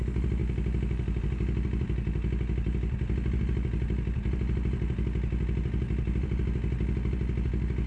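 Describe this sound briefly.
CFMOTO 700CL-X Sport's parallel-twin engine idling steadily through its new exhaust and catalytic converter.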